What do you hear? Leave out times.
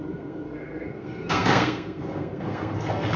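Sheet-metal parts of a Kobalt cabinet scraping and sliding against each other during assembly.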